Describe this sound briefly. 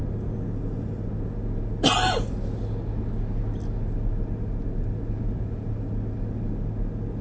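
Steady road and engine noise heard inside a moving car's cabin: a low hum with tyre rumble.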